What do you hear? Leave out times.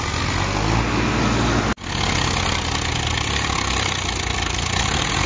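Diesel tractor engines running hard under load, pulling a stuck straw-laden trolley out of mud.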